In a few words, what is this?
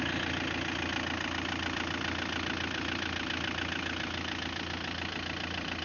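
diesel engine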